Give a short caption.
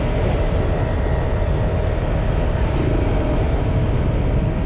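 Honda PCX 150 scooter's single-cylinder engine running while riding, under heavy wind noise on the camera microphone. The engine pitch rises and falls gently in places.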